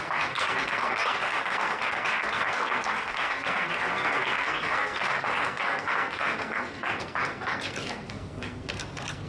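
Audience applauding: dense clapping that thins to a few scattered claps about seven and a half seconds in.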